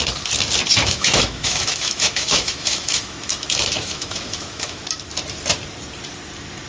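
Handling noises from a yarn-wrapped wooden board and a hot glue gun: a run of light taps, clicks and rustles, with one sharper knock about one and a half seconds in, thinning to a few faint ticks in the second half.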